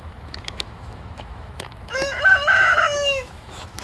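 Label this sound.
rooster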